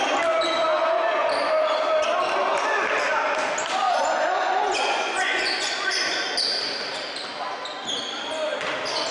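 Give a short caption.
Basketball game in a gym: a ball bouncing on the hardwood and sneakers squeaking amid players' and spectators' voices.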